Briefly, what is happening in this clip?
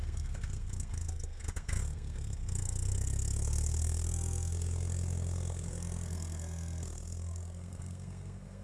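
1930 Ford Model A hot rod's 200.5-cubic-inch four-cylinder (four-banger) engine running loud through its exhaust.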